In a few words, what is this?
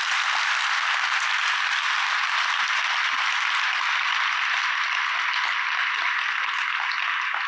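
audience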